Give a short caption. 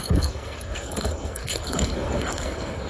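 A few faint, scattered clicks and taps over near silence as a kitten bats at and bites a ruler.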